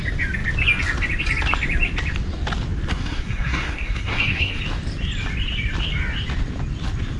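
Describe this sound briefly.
Birds chirping and calling: warbling chirps.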